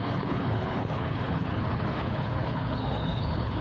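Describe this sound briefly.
Steady engine and road noise from a vehicle creeping through dense traffic of cars and motorbikes, with the surrounding traffic mixed in.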